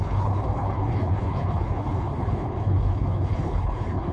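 Ui LRT UL000-series two-car light-rail train running through a tunnel, heard from inside the front car: a steady low running noise of steel wheels on rails.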